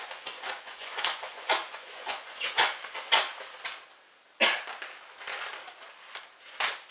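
Latex modelling balloon squeaking and creaking as it is twisted into a spiral by hand: an irregular run of short, sharp rubbery squeaks, with a brief lull a little past halfway and louder squeaks near the end.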